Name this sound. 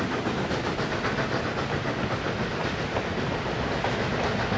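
steam train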